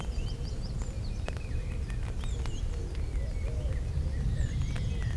Bridge Villa Camping, Crowmarsh Gifford, Wallingford, Oxfordshire, UK - Dozing and waking in the tent near the A4074
Made this recording in 2010 when I was doing a lot of exploratory walks around the A4074 road, trying to get closer to the landscape which I am often separated from by my car when I am driving on the road there. I did the walk in two parts, starting in Reading, and taking the footpaths around the A road as it is far too dangerous to walk directly on the road the whole way. I camped overnight in Wallingford on the night of the first day of walking, then met Mark early on, and walked the rest of the way into Oxford. I set up my recorder in the tent before I went to sleep, ready to record the early morning birds. Woke up, put it on, then fell back asleep. In this recording I am dozing with the birds and there is an aeroplane, a little light rain, and some tiny snoring. It was close to 8am if I remember rightly. Just recorded with EDIROL R-09 and its onboard microphones. I kept in the part at the end where I wake up and turn off the recorder!